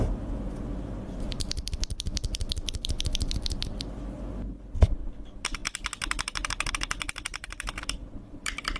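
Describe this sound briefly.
Fast typing on a FirstBlood B67 mechanical keyboard with a transparent acrylic case, gasket mount and Kailh switches.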